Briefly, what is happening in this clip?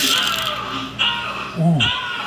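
Short vocal bursts, exclamations or laughter without clear words.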